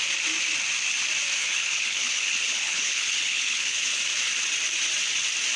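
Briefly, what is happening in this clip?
Whole fish frying in hot oil in a pan, a steady, loud sizzle.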